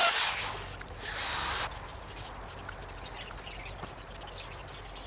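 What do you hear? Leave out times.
Power drill run in two short bursts against the wooden frame.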